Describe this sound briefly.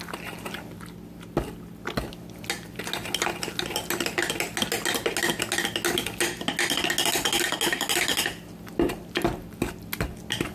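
Wire potato masher working canned sweet potatoes in a ceramic casserole dish: rapid wet squelches with clinks of metal against the dish.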